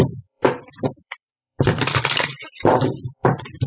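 Tarot cards being shuffled and handled: a string of short rustling, slapping bursts, the longest lasting about half a second just before the two-second mark.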